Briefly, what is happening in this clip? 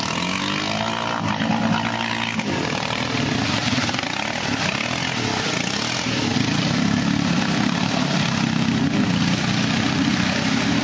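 Snorkeled ATV engine revving hard under load while the four-wheeler churns through deep mud and water, its pitch rising and falling with the throttle.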